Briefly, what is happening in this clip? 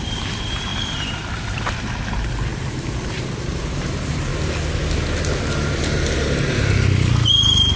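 Drizzling rain and trickling water over a steady low rumble of traffic.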